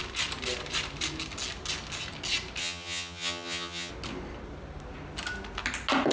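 Hand ratchet clicking in a quick run, about four clicks a second, as it turns a fitting in the cylinder head of a Mercedes-Benz OM612 2.7-litre diesel. The clicking stops about four seconds in. About six seconds in there is one brief, loud knock.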